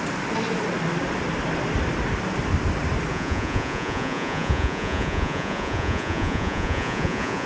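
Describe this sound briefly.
Steady rushing noise with irregular low rumbles.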